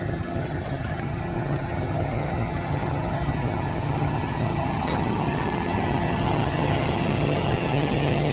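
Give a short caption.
Ohmi Railway 100-series electric train standing at the platform, its on-board equipment running with a steady hum.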